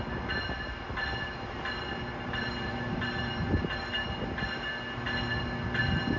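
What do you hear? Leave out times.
Pair of Amtrak ACS-64 electric locomotives running light at slow speed, their bell ringing steadily over and over. Under the bell is a low electrical hum, with occasional low thumps as the wheels cross rail joints and switches.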